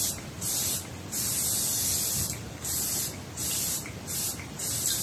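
Aerosol face-mist spray can hissing faintly in a series of short bursts, about seven, one lasting about a second, as water mist is sprayed onto the skin.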